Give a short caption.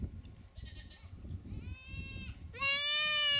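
Mini Nubian goats bleating.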